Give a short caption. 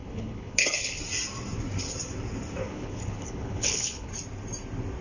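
Metal spoon clinking and scraping against a metal cooking pot in irregular bursts as soaked rice is added to boiling masala water and stirred in.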